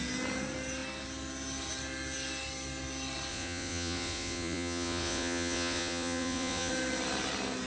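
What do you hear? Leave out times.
Align T-Rex 600 nitro RC helicopter in flight: its glow engine and rotor blades make a steady high whine. The engine pitch dips briefly a few times as the helicopter is flown through manoeuvres.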